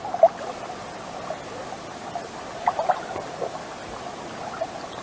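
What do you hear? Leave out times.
Shallow creek trickling and gurgling faintly, with a few brief louder gurgles.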